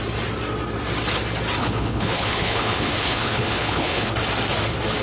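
Kitchen tap running into a stainless steel sink for rinsing vegetables, a steady hiss that grows louder about one and a half seconds in, with a plastic bag rustling.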